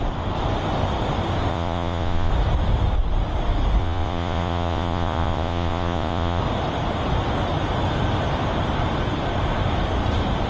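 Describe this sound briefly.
A Boeing 777's twin jet engines at takeoff power during its takeoff roll.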